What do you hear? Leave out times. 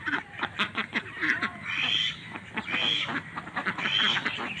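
A flock of domestic ducks quacking almost without pause, many calls overlapping.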